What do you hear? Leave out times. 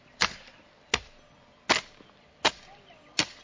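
Steady, evenly paced chopping.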